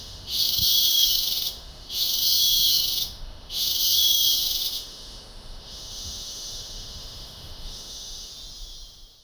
Soundscapes > Nature
Cicadas chirping in the jungle
Cicadas are chirping in the jungle by the Rio Arenal in Costa Rica. Recorded with an Olympus LS-14.
chirp, cicadas, crickets, field-recording, insects, jungle